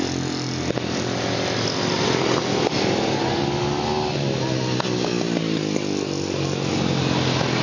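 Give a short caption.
Engines of several vintage grass track racing motorcycles running hard around the dirt oval, their pitch rising and falling again and again as the riders open and close the throttle through the bends.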